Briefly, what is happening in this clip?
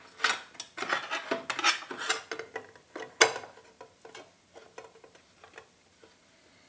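Circular saw blade flanges being rubbed clean by hand.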